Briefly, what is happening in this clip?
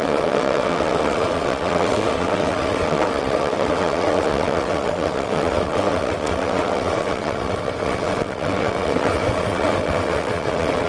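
Skateboard wheels rolling fast over asphalt: a loud, steady rumble, with light clicks from cracks in the pavement.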